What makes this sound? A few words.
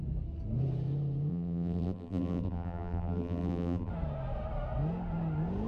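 drift car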